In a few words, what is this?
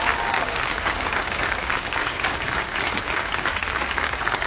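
crowd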